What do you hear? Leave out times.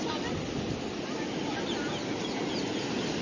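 Ocean surf washing steadily in over shallow sand.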